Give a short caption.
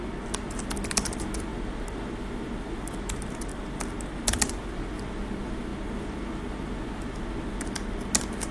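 Computer keyboard typing in a few short bursts of keystrokes with pauses between, over a steady low hum.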